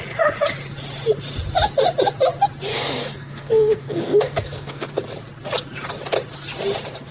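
Soft, stifled giggling and breathy laughter, with a breathy exhale about two and a half seconds in and faint scattered clicks throughout.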